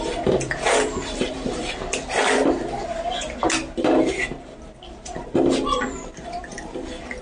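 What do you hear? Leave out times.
Close-miked eating sounds of someone eating rice and curry by hand: wet chewing and lip smacking with many sharp clicks throughout, and fingers squishing food on the plate.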